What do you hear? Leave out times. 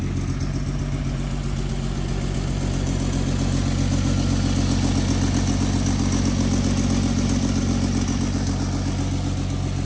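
A 1949 Chevrolet 3600 pickup's 216 cubic-inch Thriftmaster inline six idling steadily, louder and softer in slow swells.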